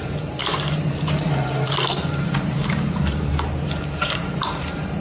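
Milk pouring in a thin stream into a glass bowl of thandai paste while a silicone spatula stirs, with scattered light clicks from the spatula against the glass. A low steady hum runs underneath.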